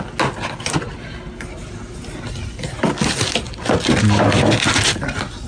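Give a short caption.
A cardboard box packed with foam blocks is being opened by hand. Scattered sharp knocks and scrapes of cardboard come through.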